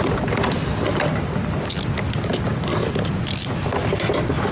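Cardboard box being handled and opened: a scatter of light taps and clicks, with a couple of short scraping rustles of cardboard sliding.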